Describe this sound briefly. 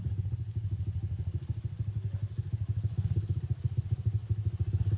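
Motorcycle engine running at low revs with a fast, even pulse.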